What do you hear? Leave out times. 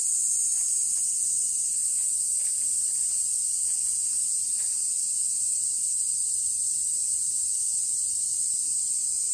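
A dense chorus of cicadas buzzing in the trees.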